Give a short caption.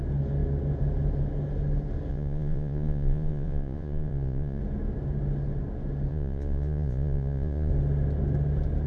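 Car engine running steadily under way, heard inside the cabin with road and tyre noise.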